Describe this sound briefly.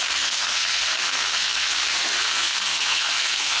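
Buttermilk-marinated, breaded chicken pieces deep-frying in hot oil in a skillet: a loud, steady sizzle of bubbling oil.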